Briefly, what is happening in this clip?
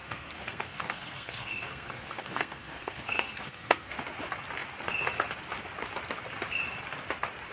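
Night forest ambience in light drizzle.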